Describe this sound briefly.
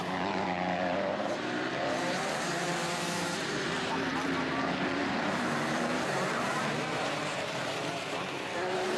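Several motocross dirt bikes racing on a dirt track, their engines revving up and falling back again and again as riders accelerate out of corners and over jumps.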